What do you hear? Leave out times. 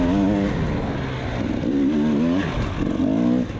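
Dirt bike engine revving up and down on the throttle while riding.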